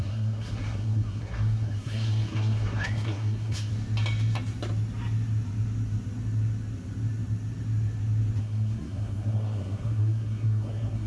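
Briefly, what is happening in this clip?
Car service workshop under a lifted car: a steady low hum, with scattered sharp clicks and clinks of hand tools and parts as a mechanic works at an access opening in the car's undertray.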